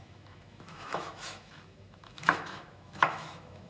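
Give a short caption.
Kitchen knife slicing white beech mushrooms on a bamboo cutting board.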